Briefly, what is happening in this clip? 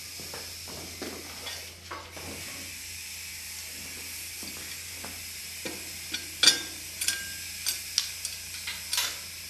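Metal parts of a pallet jack's handle and pump head clinking and knocking as they are handled and fitted. There are faint knocks early on.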